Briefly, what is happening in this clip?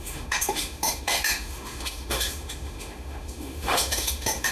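Utensils clinking and scraping against bowls while noodles are eaten: a scattering of short, irregular clicks.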